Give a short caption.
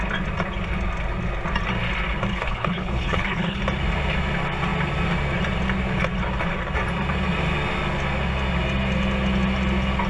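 Polaris RZR 4 side-by-side driving steadily along a dirt trail, heard from inside the open cab. The engine and drivetrain run at a steady drone, with scattered knocks and rattles from the chassis and tyres over the rough ground.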